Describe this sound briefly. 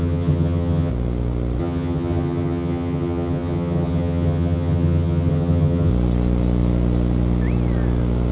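Steady low drone made of several held tones, with a constant thin high whine above it, unchanging in pitch and loudness throughout.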